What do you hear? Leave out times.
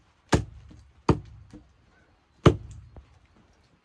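A heavy knife chopping a dressed chicken into pieces on a wooden stump block: four hard chops at uneven intervals, with a few lighter taps between.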